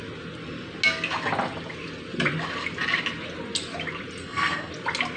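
A metal spoon stirring rice in water in an enamelled pot: a sharp knock at the start, then scattered light clinks and scrapes against the pot with soft sloshing of water.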